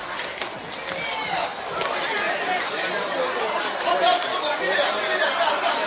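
Indistinct chatter of several people talking at once, growing louder about two seconds in.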